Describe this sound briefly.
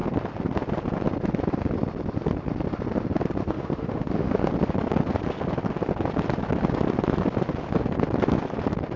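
Wind buffeting the microphone of a camera mounted on a motorcycle at road speed: a steady, rough rushing over the running noise of the motorcycle.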